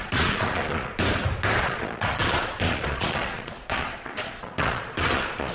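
Boots stamping on a hard studio floor in folklorico dance footwork: heavy thuds at an uneven pace, roughly one or two a second.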